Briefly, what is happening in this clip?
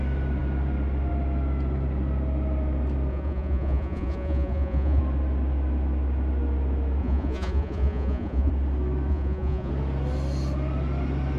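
John Deere 60G compact excavator's diesel engine running steadily under load while its hydraulic Baumalight brush mulcher whines. The whine sinks slowly in pitch for most of the time as the mulcher head is loaded down in the brush.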